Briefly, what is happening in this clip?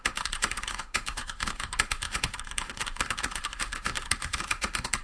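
Fast continuous typing on a DISCO tenkeyless mechanical keyboard with KBT Brown switches.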